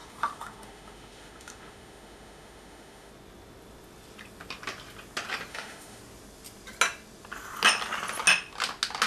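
Soda water poured into a glass over ice, with a few light clinks. About two-thirds of the way in, a spoon starts stirring, clinking rapidly against the glass.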